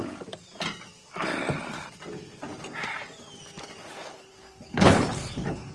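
A heavy rock scraped and shifted over dirt and concrete by hand, in several rough bursts, with two heavy thumps near the end.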